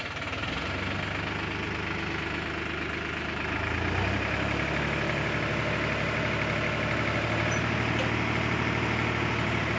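Sonalika tractor's diesel engine running steadily as it powers the hydraulic tipper lifting a trolley load of sand; the engine gets louder and speeds up slightly about four seconds in as the bed rises.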